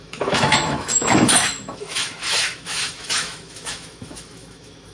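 Kohler engine being lifted out of a zero-turn mower's frame: a rough scraping, clattering noise for about a second and a half, then a run of short rough sounds about every half second while the heavy engine is carried off.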